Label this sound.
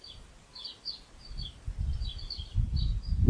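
bird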